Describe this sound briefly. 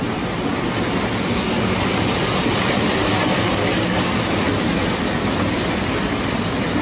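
O gauge model train running on three-rail tubular track: a steady rumble of metal wheels on the rails as a string of streamlined aluminum passenger cars passes close.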